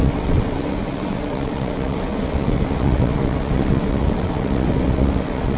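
Steady low rumble of a ship's engines and deck machinery, with a hiss of wind and water over it.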